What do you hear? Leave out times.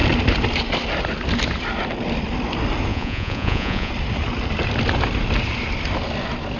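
Wind buffeting the microphone as a Kona Process 153 mountain bike descends a dirt trail, under tyre noise on the dirt and scattered clicks and rattles from the bike over rough ground.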